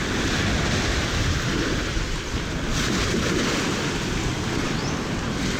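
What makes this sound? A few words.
ocean waves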